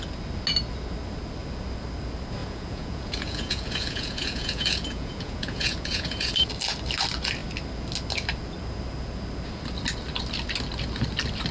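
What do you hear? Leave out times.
A metal spoon clinks lightly against a small ceramic cup while a dipping sauce is stirred.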